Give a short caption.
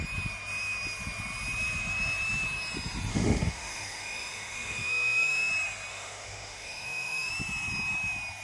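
Coaxial model multicopter flying, its motors and contra-rotating propellers giving a steady, high whine that wavers slightly in pitch.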